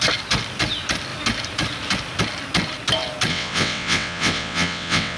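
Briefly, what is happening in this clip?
Long wooden pestle pounding roasted nuts in a wooden mortar.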